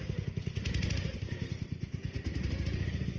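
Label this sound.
lawnmower engine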